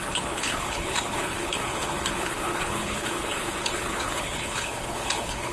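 Computer keyboard keys clicking in slow, irregular typing, a few keystrokes a second, over a faint steady hum.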